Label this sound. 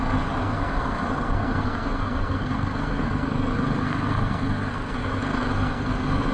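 go-kart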